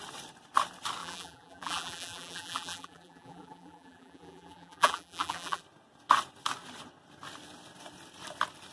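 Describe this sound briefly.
Hands swishing and squeezing gritty wet cement in a tub of water. Crumbled cement pieces drop in, with several sharp crunchy snaps and splashes.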